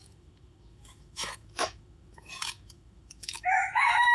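A cleaver cutting through chunks of raw jackfruit on a cutting board: about four separate sharp cuts. Near the end a rooster starts crowing.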